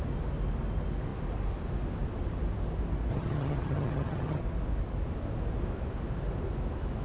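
Steady outdoor rumble with a hiss above it, with no fireworks bangs.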